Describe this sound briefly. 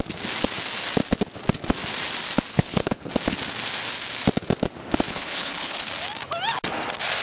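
Fireworks display.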